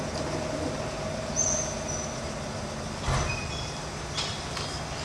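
Stationary EF64 electric locomotives humming steadily with a thin whine. A single sharp clank comes about three seconds in, followed by a few lighter clicks.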